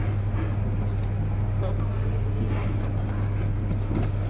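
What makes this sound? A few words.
cricket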